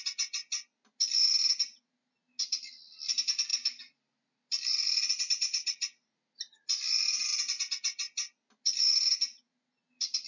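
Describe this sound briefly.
Helmeted guineafowl calling.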